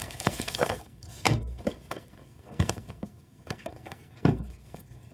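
A stack of chrome refractor baseball trading cards being flipped through by gloved hands, the cards sliding and flicking against one another in irregular clicks, with a couple of sharper snaps.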